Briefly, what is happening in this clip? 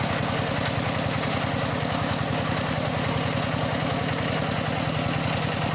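Small engine of a concrete mixer buggy running steadily at a constant speed as it turns the mixing drum.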